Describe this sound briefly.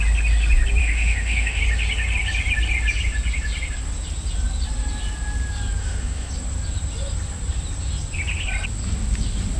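Domestic chickens clucking and calling.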